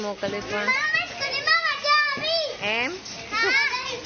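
Young children's high-pitched voices calling out and shouting in play, several calls rising in pitch.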